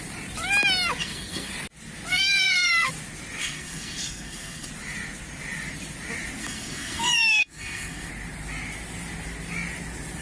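A young black-and-white kitten meowing four times in high, thin calls: two short meows close together, a longer drawn-out one about two seconds in, and a short loud one about seven seconds in.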